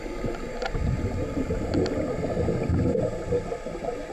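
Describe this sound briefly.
Scuba diver breathing underwater through a vintage Scubapro MK V regulator.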